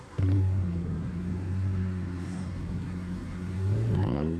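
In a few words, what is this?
car exhaust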